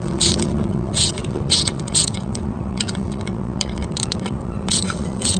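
A rust-seized electric windshield wiper motor being worked by hand: irregular metallic clicks and scrapes as its gear parts are turned and pried, several a second, over a steady low hum.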